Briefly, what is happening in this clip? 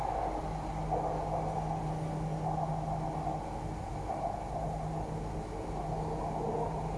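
Inside a moving elevated metro train: the steady running rumble of the train on its rails.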